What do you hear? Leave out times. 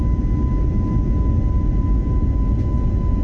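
Airliner cabin noise during the climb after takeoff: a loud, steady low rumble of engines and airflow, with a constant high-pitched tone over it.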